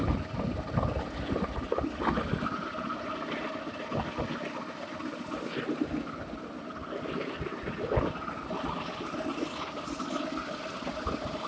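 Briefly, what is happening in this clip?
A railway trolley's steel wheels rolling along the rails: a continuous rushing rumble with irregular knocks and a steady ringing tone.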